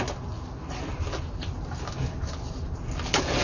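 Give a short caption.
Plastic shrink-wrap crinkling and rustling as it is peeled off a small cardboard box.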